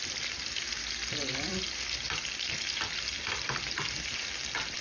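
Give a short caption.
Chicken breasts sizzling in melted butter with garlic in a metal frying pan.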